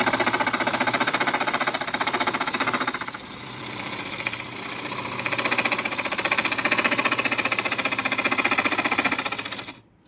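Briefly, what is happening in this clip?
Electric jigsaw sawing a curved line through a sheet of MDF, running steadily under load.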